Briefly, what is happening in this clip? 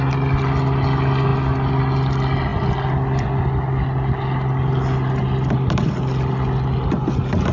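Small propeller airplane's engine droning steadily overhead.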